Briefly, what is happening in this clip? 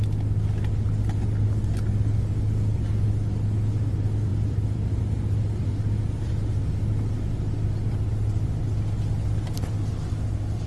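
Steady low drone of a ship's machinery, a deep even hum that does not change, with a few faint clicks of a dog chewing food.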